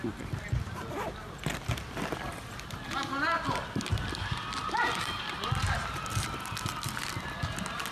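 Indoor soccer game in play: players calling out at a distance, with scattered sharp thuds of ball kicks and footfalls on artificial turf.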